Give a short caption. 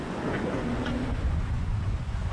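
Wind buffeting the microphone over the rush and splash of short, steep waves around a sailboat rolling heavily in rough seas.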